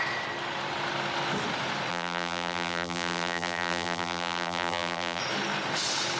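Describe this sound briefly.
Rotor aluminium die-casting machine running: a loud, steady dense hiss of machinery, with a few short, sharper air hisses and light clicks as its pneumatic cylinders work.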